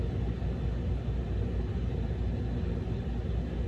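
Steady low background hum and faint hiss of room tone, with no distinct sound events.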